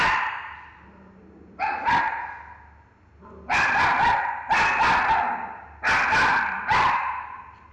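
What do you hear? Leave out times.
Miniature schnauzer barking: about a dozen sharp barks in bursts of one to three with short pauses between, each ringing on in a bare tiled room.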